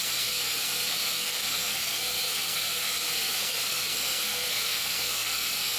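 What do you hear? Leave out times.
Breaded chicken wings shallow-frying in hot oil in a cast-iron pan: a steady, even sizzle.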